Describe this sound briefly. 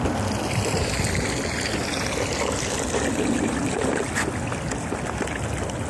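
Child's tricycle wheels rolling through a shallow meltwater puddle, water swishing and trickling.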